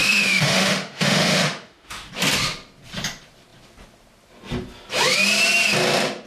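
Cordless drill with a Phillips bit driving wall anchors into pilot holes in a wall, in short trigger runs with a whine that rises and falls. It runs twice near the start, blips briefly in the middle, and runs again for a longer stretch from about four and a half seconds in, as the second anchor goes in.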